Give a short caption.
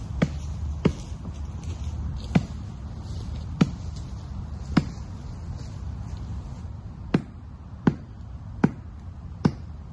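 Axe blows chopping into the trunk of a dead tree, a sharp knock with each strike.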